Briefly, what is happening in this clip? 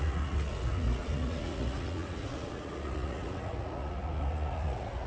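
Road traffic on a city street.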